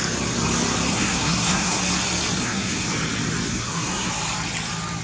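A motor vehicle passing by: a steady engine and road noise that swells to its loudest about one to two seconds in, then slowly fades.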